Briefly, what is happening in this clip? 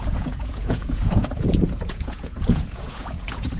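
Wind buffeting the microphone over the sea, with many light slaps and taps of small mackerel and yellowtail scad being shaken off a multi-hook handline and dropping and flapping on the boat deck.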